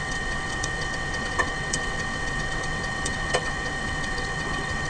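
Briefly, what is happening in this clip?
Underwater pool sound through a submerged camera: a steady hum with faint high whining tones, and a handful of sharp, irregular clicks, typical of underwater hockey sticks and puck knocking as heard through the water.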